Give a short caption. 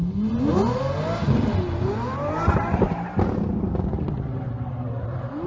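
Mercedes V12 engine of a swapped BMW 1 Series revving hard and dropping back in repeated sweeps as the car drifts in circles.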